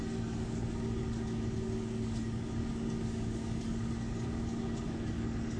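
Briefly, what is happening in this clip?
Combine harvester running steadily under load, a constant low mechanical drone with a steady hum.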